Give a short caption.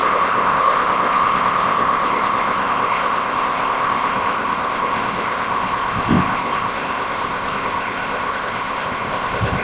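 A 7¼-inch gauge live-steam model of a New York Central Dreyfuss Hudson locomotive running on a bench-test stand, its wheels turning fast. It makes a loud, steady rushing hiss with no separate exhaust beats.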